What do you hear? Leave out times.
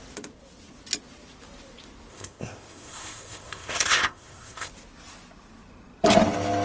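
A few light metal clicks as a hex key sets an insert boring bar in a boring head.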